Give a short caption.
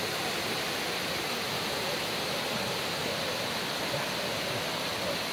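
Shallow rocky river rushing over stones and small rapids: a steady, even rush of water.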